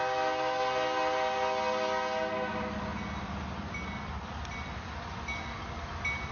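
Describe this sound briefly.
A Union Pacific diesel freight locomotive sounds its horn for a grade crossing. There is a long blast.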